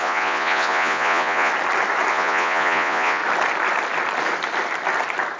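Audience applauding, starting all at once and beginning to die away near the end.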